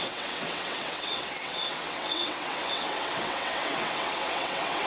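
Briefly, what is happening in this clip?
KiHa 125 and KiHa 47 diesel railcars pulling away on curving track: wheels squealing in broken high tones over steady running noise.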